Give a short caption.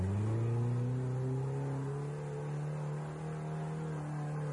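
UAZ off-roader's engine revving up under load as it climbs a muddy bank.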